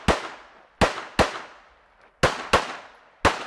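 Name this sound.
pistol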